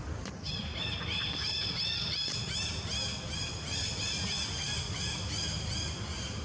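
A bird calling in a fast series of short, arched, high chirps, about three or four a second, loudest around one and a half to two and a half seconds in and fading toward the end. Two sharp clicks sound early on, over a steady low rumble.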